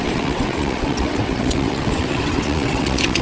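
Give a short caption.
Steady typhoon rain falling and splashing on wet pavement, with scattered drips.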